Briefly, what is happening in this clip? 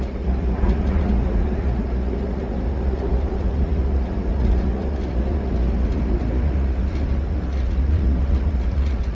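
Expo Line SkyTrain car running along the guideway, heard from inside the car: a steady low rumble.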